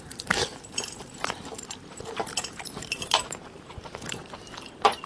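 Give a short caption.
Heavy metal bracelets and rings jingling and clinking as cooked mutton is torn apart by hand and eaten: a string of small, sharp, irregular clinks.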